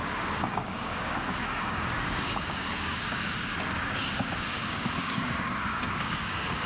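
Steady wind rush and tyre noise from a Cervélo Caledonia road bike riding on a concrete sidewalk, as picked up by a bike-mounted action camera's microphone, with a few light clicks.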